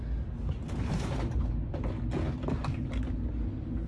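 Light, scattered clicks and knocks of plastic being handled, with a clear plastic compartment box of clay eyes being fetched.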